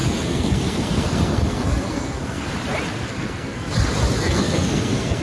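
Ocean surf breaking on a gravel beach, a steady wash of waves, with wind buffeting the microphone.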